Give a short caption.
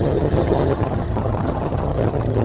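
Boat's outboard motor running steadily at trolling speed, mixed with wind and the wash of choppy water.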